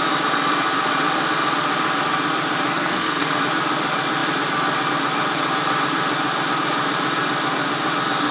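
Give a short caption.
Ford 4.6-litre single-cam V8 running, heard up close at the serpentine drive belt and its accessory pulleys, with steady high-pitched tones over the engine sound.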